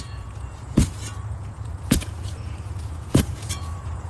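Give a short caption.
A hand tool chopping into tree roots.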